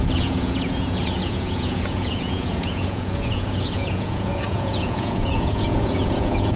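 Small birds chirping and twittering over a steady low hum, with a couple of sharp clicks about a second and a half and two and a half seconds in.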